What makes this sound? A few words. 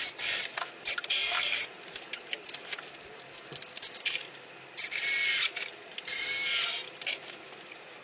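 cloth wiping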